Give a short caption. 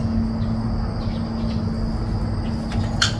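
Outdoor background of a steady high insect drone over a low steady hum.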